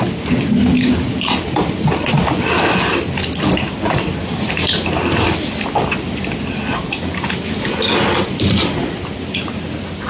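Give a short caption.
Close-up chewing of a person eating rice and curry by hand: soft, irregular wet mouth clicks and smacks.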